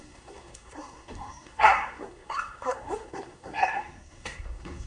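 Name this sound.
puppy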